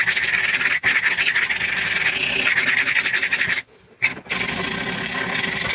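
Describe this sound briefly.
Hand-sanding a black micarta knife sheath: steady scratchy back-and-forth rubbing, cut off briefly a few times.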